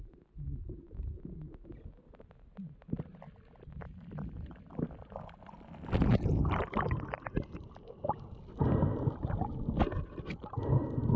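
Underwater rumbling and gurgling of water moving over a submerged action camera as a diver swims along the reef. It comes in uneven surges, loudest about five and a half seconds in and again about eight and a half seconds in.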